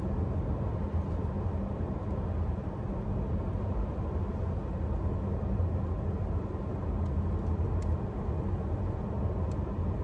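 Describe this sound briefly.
Car cabin noise while driving: a steady low engine and road rumble at an even pace.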